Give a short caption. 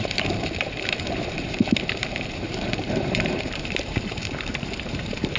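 Underwater sound picked up by a camera in a waterproof housing.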